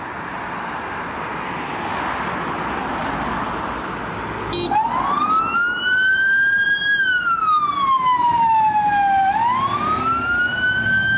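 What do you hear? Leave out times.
Road traffic noise builds.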